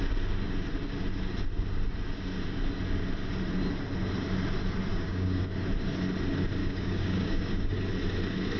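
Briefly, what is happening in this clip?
Kubota DC-70Plus rice combine harvesters running under load while cutting rice: a steady diesel engine drone mixed with the noise of the harvesting machinery.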